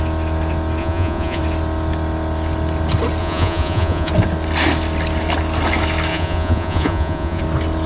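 Small boat's motor running steadily at low speed, a constant hum, with a few faint light clicks.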